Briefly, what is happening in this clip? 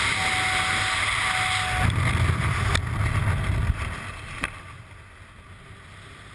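Skydiving wind noise on a helmet camera.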